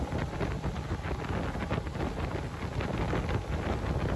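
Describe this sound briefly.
Wind buffeting the microphone on a moving motorboat, over the steady low drone of the boat's engine and water rushing past the hull.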